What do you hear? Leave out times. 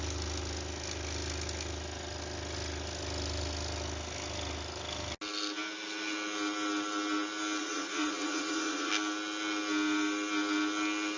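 Pégas 21-inch SCP21CE scroll saw running steadily with a fretsaw blade sawing through a wooden tree slice, a constant motor hum with the blade's rapid strokes.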